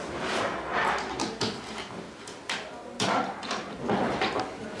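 Particleboard cabinet panels being handled and pressed into place, with irregular shuffling and scraping and several short wooden knocks, the sharpest near the end.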